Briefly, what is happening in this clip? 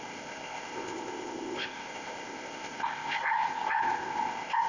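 Podenco hounds giving tongue in quick runs of short, pitched yelps while trailing a rabbit through thick cover.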